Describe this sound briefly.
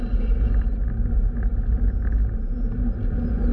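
Low wind rumble on the microphone of a moving bicycle, mixed with city street traffic.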